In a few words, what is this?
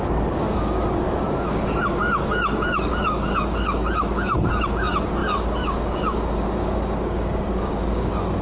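bird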